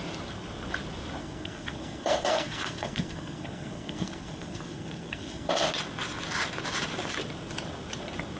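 Planner paper pages being handled and shifted on a table: two sharp paper rustles, about two and six seconds in, each followed by a few light ticks.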